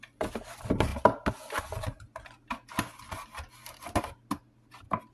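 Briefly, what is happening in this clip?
Plastic VHS cassettes and their cases being handled.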